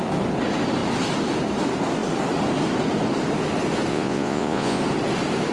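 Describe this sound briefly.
R32 stainless-steel subway train running along the platform track, a steady loud rumble of wheels on rail with clickety-clack from rail joints.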